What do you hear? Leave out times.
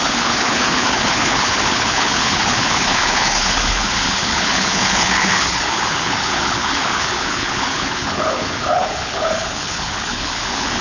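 Rohé C45 E2 rollover car wash at work.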